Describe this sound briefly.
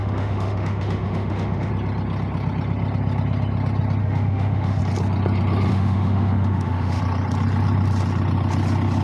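David Brown 1200 tractor engine running steadily at idle.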